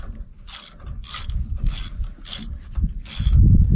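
Hand socket ratchet clicking in short repeated strokes, about six in a row a little over half a second apart, as a nut on the starter cable terminal is worked loose. There are dull knocks near the end.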